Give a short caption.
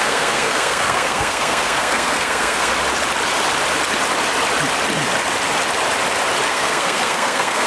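Mountain waterfall pouring down a steep granite rock face, a loud, steady rush of falling and splashing water.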